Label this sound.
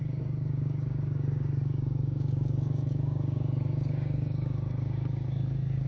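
engine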